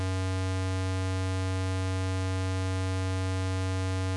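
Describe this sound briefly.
Steady electrical hum: one strong low tone with a series of fainter higher tones above it and a light hiss, never changing.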